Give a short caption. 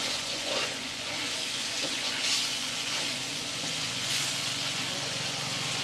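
Chicken masala sizzling as it is stir-fried in a large kadai, with a metal slotted ladle scraping and clinking against the pan at irregular moments.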